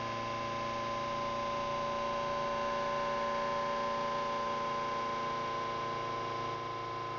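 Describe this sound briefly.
A droning soundtrack of many steady, sustained tones held together.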